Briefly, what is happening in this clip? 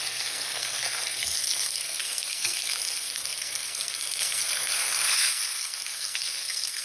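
T-bone steak and pork chops frying in hot oil in skillets, a steady crackling sizzle.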